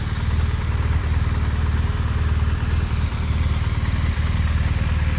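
An engine idling steadily: a low, even hum with a fast regular pulse that does not change.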